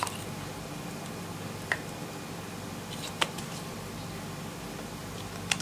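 Four sharp plastic clicks, a second or two apart, from lip gloss and lipstick tubes and caps being handled, over a faint steady low hum.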